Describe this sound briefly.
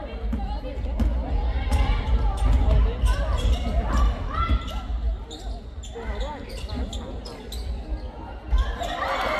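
Basketball game on a wooden court in a large sports hall: the ball bouncing in irregular thumps amid people's voices, all echoing through the hall.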